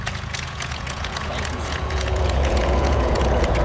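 Road traffic: the low engine rumble of a heavy vehicle on the highway, growing louder through the second half.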